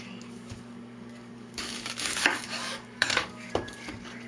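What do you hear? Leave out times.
Kitchen knife cutting onions on a wooden cutting board.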